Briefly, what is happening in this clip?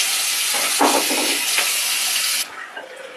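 Water running steadily from a tap into a sink, as a face is rinsed.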